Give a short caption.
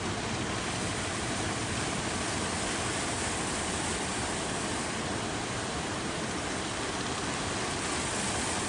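Rough surf: waves breaking and churning in a steady, unbroken rush of water.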